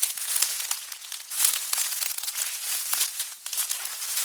Soundscapes > Nature
Steps on dry leaves. Recorded with a Zoom H1essential